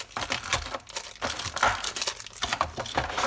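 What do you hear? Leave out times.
Small clear plastic bags crinkling as they are handled.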